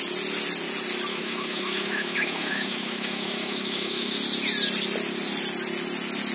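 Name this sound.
insects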